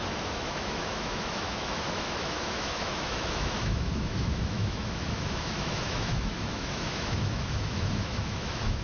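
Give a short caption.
Heavy rain pouring down in a thunderstorm, with low rumbling thunder that swells and fades several times.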